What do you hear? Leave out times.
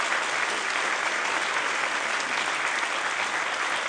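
The last chord of a brass concert band dies away in the hall's reverberation.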